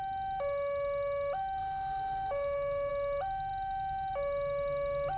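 Indonesian railway level-crossing warning siren sounding its alternating two-tone alarm, a lower and a higher tone each held just under half a second in steady turn. It signals that a train is approaching and the crossing is closing.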